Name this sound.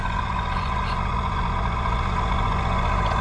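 tractor engine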